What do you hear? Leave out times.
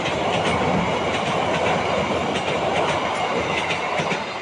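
Passenger train hauled by a CC203 diesel locomotive crossing a steel girder railway bridge.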